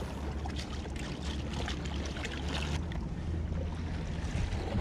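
Steady low wind rumble on the microphone over shallow water lapping and splashing against rocks, with a hooked red drum thrashing at the surface.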